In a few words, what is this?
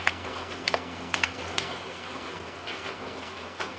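food mixing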